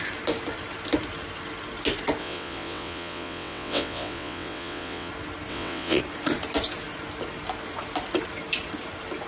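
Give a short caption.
Water in small, bubbling turtle tanks: scattered drips, small splashes and light taps.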